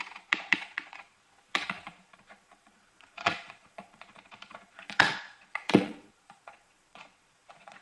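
Irregular plastic clicks and light knocks as a radio-control transmitter's plastic case and parts are handled during teardown, with three louder knocks in the second half.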